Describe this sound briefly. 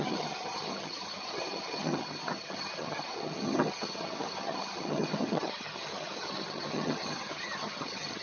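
Steady workshop machinery noise with a high-pitched whine, and occasional short metal knocks and clinks from steel camshaft pieces being handled at a lathe.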